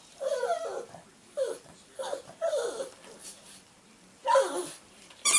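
A pug giving a string of short howling whines that slide down in pitch, about six in all, the possessive grumbling of a dog guarding its rubber chicken toy. Near the end comes a brief, rapidly pulsing sound.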